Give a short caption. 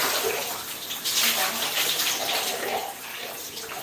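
A tap running into a plastic bucket, with wet rubbing and splashing as hair is scrubbed by hand.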